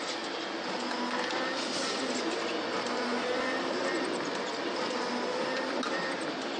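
Bras two-bowl granita machine running with a steady mechanical hum and whir from its motors, with a few sharp clicks, one about a second in and one near the end.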